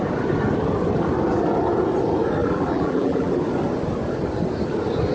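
Aircraft passing overhead: a steady engine noise that swells slightly about two seconds in, with wind on the microphone.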